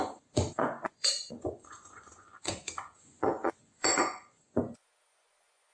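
A metal teaspoon, a porcelain cup and saucer and a glass French press set down on a wooden countertop, making a quick run of about a dozen clinks and knocks that stops about four and a half seconds in.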